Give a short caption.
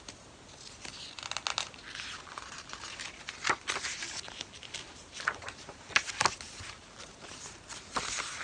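Pages of a glossy photo book being turned by hand, one after another.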